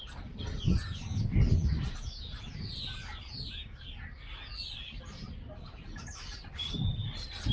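A chorus of small birds chirping, many quick falling chirps overlapping one another, with one steadier whistled note near the end. A few low rumbles sit underneath, about two seconds in and again near the end.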